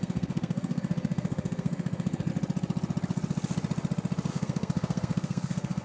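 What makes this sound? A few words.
boat engine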